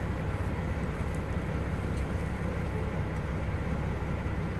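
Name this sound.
rumble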